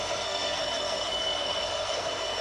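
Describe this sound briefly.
Norfolk Southern SD70ACU diesel-electric locomotive, with an EMD 710 V16 two-stroke engine, running loud and steady while standing close by. Its engine drones under several steady high whining tones.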